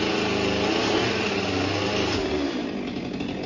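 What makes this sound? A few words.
chainsaw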